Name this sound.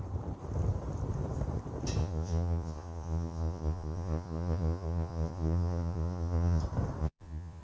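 campfire stove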